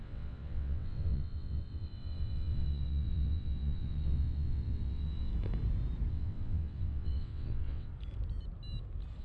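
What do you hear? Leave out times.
Wind rushing over the camera microphone during a paraglider flight, a steady low rumble of wind noise.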